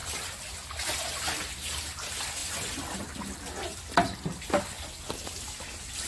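Water running from a garden hose into a basin, splashing and trickling as salted napa cabbages are rinsed and turned over by hand. A few sharper splashes stand out in the second half.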